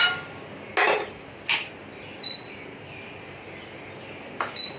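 Kitchen dishes and utensils being handled on a counter: a handful of sharp clinks and knocks, two of them with a brief high metallic ring.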